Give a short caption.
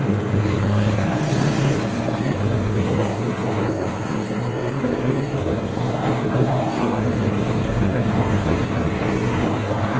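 Several dirt-track stock cars racing laps together, their engines running hard and rising and falling in pitch as they work through the turns.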